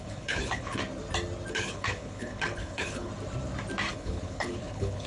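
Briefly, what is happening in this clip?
Spoons and forks clicking and scraping against ceramic plates and bowls during a meal, in frequent short, sharp clinks at uneven intervals.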